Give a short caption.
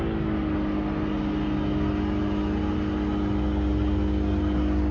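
Low, engine-like ambient drone.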